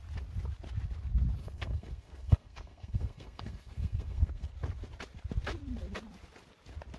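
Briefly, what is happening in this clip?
Footsteps on a rocky dirt trail, a run of irregular scuffs and clicks.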